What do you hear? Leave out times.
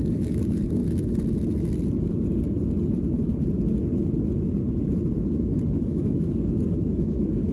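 Boeing 737-800's CFM56 turbofan engines and wheels heard from inside the cabin during the takeoff roll.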